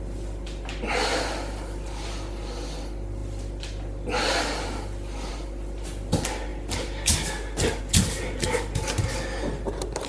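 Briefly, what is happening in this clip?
A man breathing hard during floor exercise.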